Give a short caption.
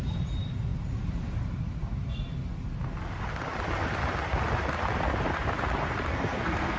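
Road rumble and wind rush inside a car driving through city traffic.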